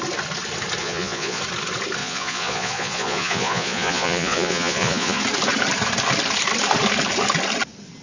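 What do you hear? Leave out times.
Water pouring in a steady stream from a carved stone spout.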